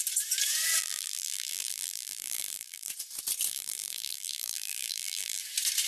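Plastic wrap and cardboard packaging crinkling and rustling as a new capsule coffee machine is unpacked by hand: a quick, irregular string of light crackles.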